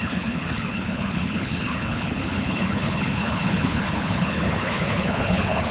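Steady outdoor background noise: a low rumble with a constant high-pitched drone above it, and a few faint short chirps.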